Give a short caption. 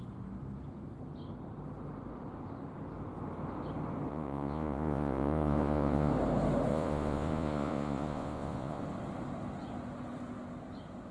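A heavy lorry pulling a trailer drives past on the road.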